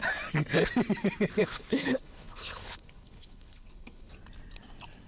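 A man's voice in short quick bursts for about the first two seconds, then soft wet clicks and squishes of rice and mutton curry being mixed by hand and chewed.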